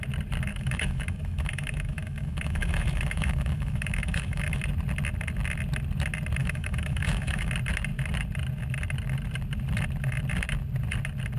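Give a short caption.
A wheelchair rolling steadily along a path: a continuous low rumble with a constant crackle and rattle over it.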